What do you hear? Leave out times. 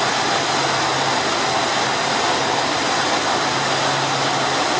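KiHa 189 diesel railcar standing with its engines idling: a steady mechanical drone with a low hum that fades in and out.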